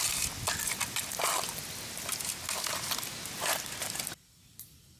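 Hands squishing and mixing raw pork ribs with garlic, chili and spices in a metal pot: irregular wet squelches and sharp clicks of meat and bone being kneaded. The sound stops suddenly about four seconds in.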